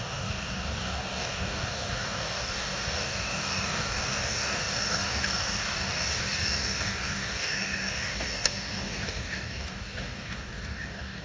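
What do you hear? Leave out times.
USA Trains G-scale New York Central PA-1/PB-1 model diesel locomotives running on analog power: a steady high motor-and-gear whine that swells as they pass and fades as they run away, over a low rumble.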